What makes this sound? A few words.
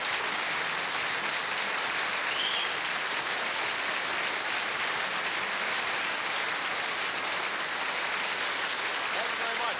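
applause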